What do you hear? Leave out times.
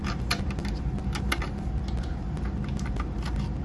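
Irregular small metallic clicks and ticks from a wrench on the small power-terminal nut of a Harley-Davidson Shovelhead starter solenoid, and from fingers handling the loosened nut and washer on the stud.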